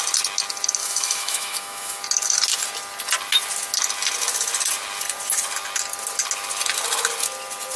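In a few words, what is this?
screwdriver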